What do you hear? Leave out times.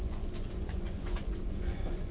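Steady low rumble and hum of a large fast car ferry's engines and hull under way, heard from inside the ship, with a few faint clicks over it.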